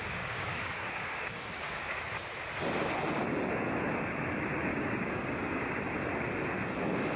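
Steady hiss of band noise from an HF transceiver's receiver on the 20-metre band, with no station coming through. The hiss gets louder about two and a half seconds in.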